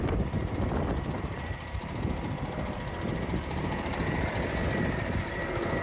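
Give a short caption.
Ford F-750's Cummins diesel engine idling steadily, heard beside the truck.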